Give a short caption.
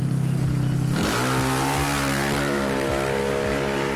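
Drag-tuned Yamaha Mio motorcycle engine, very loud, running at a low steady note.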